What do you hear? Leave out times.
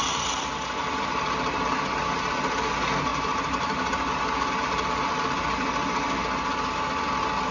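Wood lathe running with a steady motor hum while a hand-held turning chisel cuts into a spinning pine spindle. The cutting noise comes and goes in short passes as the tool shapes beads and a cove.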